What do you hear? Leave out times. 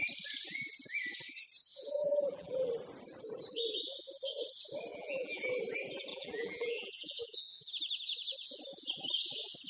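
Birds chirping and singing in quick, repeated high trills, with fainter lower sounds coming and going underneath.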